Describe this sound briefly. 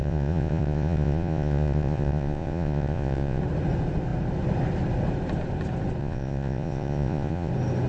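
Semi truck's diesel engine pulling under load, heard from inside the cab.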